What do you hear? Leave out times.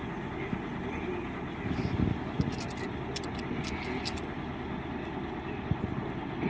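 Steady low hum of road traffic and a nearby idling vehicle.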